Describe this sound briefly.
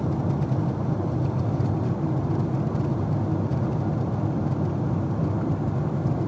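Steady cabin noise of a Lufthansa Boeing 747-8 in flight, heard inside the economy cabin: the low, even rush of airflow and its GE GEnx-2B turbofan engines, with no change through the whole stretch.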